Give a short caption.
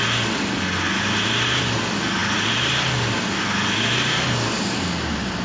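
Mazda BT-50's 2.5-litre four-cylinder turbo diesel engine being revved up and down repeatedly from idle, with a rising and falling note over and over.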